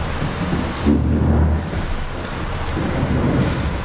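Several people sitting down at tables: chairs moving on a wooden floor and shuffling and handling noise picked up by the table microphones. There is a heavy low rumble about a second in.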